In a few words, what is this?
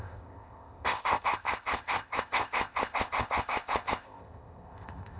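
airsoft gun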